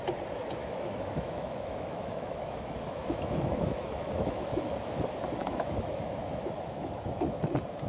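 Wind buffeting the microphone in a steady low rumble, over the wash of breaking surf.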